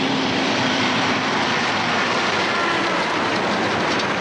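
Semi-trailer truck driving past on a highway: a steady rush of engine and tyre noise, with a low engine drone under it in the first half.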